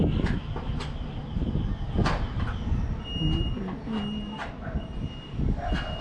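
Irregular metal knocks and clanks, about a dozen, one louder than the rest about two seconds in, as a hand tool works on rusty corrugated iron roofing sheets, over a steady low rumble.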